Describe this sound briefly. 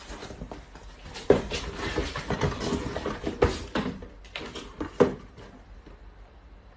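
Irregular knocks, scrapes and rustles of small cardboard boxes being handled and packed.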